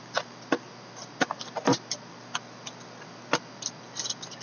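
Shrink-wrapped trading card boxes handled on a tabletop: scattered sharp clicks and taps of the boxes being picked up and set down, the loudest just under two seconds in.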